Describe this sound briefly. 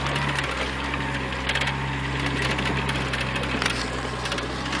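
Jeep's engine pulling over a rough dirt track.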